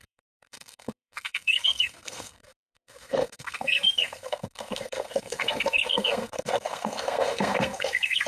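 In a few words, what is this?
stirring spoon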